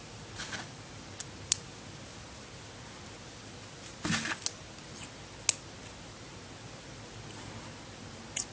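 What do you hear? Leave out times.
Cosmo Fit Point Plus plastic soft-tip dart points being handled: a handful of sharp plastic clicks, spread irregularly, as tips are snapped off their plastic runner and one is fitted into a dart barrel, with short rustles of fingers on the plastic.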